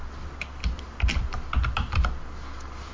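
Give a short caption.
Typing on a computer keyboard.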